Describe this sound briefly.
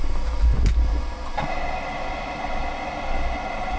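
A few light clicks and a sharp knock.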